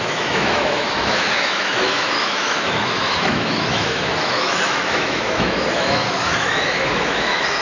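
Several 1/10-scale electric short-course RC trucks racing together, their motors whining and rising and falling in pitch with the throttle over a steady wash of running noise.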